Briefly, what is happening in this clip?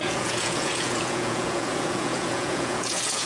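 Water poured in a stream into a shallow plastic water dish.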